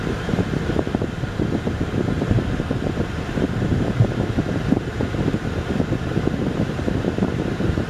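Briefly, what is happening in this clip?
Steady road and engine noise inside a moving car's cabin: a low, uneven rumble from the tyres on rough pavement.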